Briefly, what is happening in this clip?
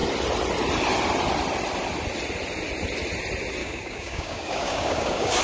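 Surf breaking and washing up a sand beach.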